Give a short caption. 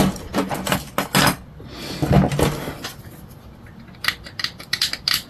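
Flush cutters snipping parts off a plastic model-kit sprue.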